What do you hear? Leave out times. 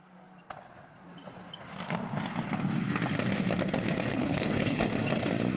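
A rally car at full throttle.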